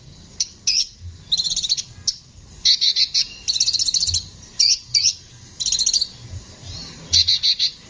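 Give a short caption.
Male sunbird ('Konin' to Indonesian birdkeepers) singing vigorously in a harsh voice.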